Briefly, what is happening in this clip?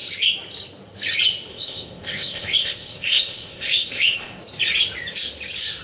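Caged budgerigars chattering and chirping in quick, overlapping runs of high chirps.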